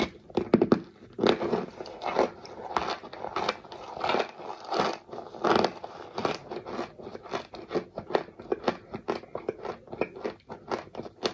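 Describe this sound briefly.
Clumps of cornstarch crunching and crackling as they are bitten and chewed close to the microphone, a dense run of short crisp crunches with a couple of brief lulls.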